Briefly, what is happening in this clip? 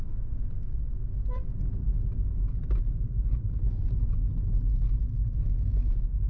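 Inside the cabin of a Volkswagen Polo 1.0 TSI on the move: a steady low rumble of its three-cylinder turbo petrol engine and tyres on the road, with a few brief clicks or rattles.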